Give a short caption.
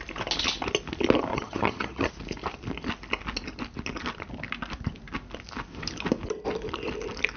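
Close-miked chewing of raw carabinero shrimp: a dense, irregular run of wet mouth clicks and crunches.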